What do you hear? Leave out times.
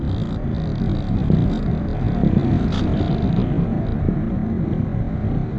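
Steady rush of airflow over a camera mounted on a glider in flight.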